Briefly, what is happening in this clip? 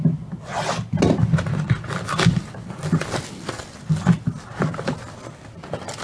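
A foil trading-card pack crinkling and tearing as it is pulled open by hand, a run of sharp, irregular crackles and short rips of the foil wrapper.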